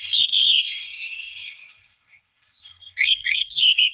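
Oriental magpie-robin singing loudly: a quick phrase of sharp, sweeping whistled notes at the start, then a second phrase of similar notes near the end, with a short pause between.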